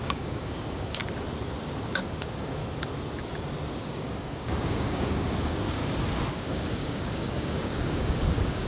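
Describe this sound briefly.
Steady sea surf and wind, with a series of sharp clicks and taps.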